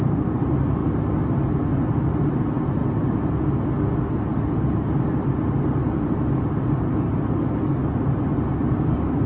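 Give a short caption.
Boeing 757-300 cabin noise in flight from a seat over the wing: the turbofan engines and airflow make a steady low drone that does not change.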